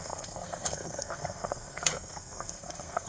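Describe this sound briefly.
Firewood crackling under a cooking pot, with scattered small snaps over a steady high chirring of insects.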